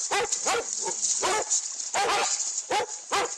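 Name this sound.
dog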